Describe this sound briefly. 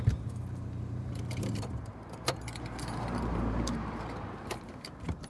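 Small car's engine idling.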